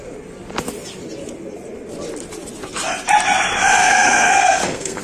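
A rooster crowing once, a loud call of nearly two seconds starting about two and a half seconds in.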